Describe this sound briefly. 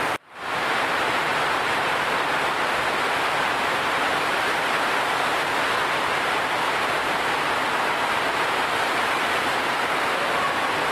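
Loud, steady rush of water from the jets of an indoor sheet-wave surf simulator (FlowRider), pouring up and over the ride surface.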